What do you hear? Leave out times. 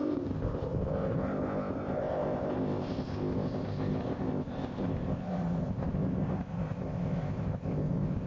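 Honda CB650F inline-four engine idling steadily.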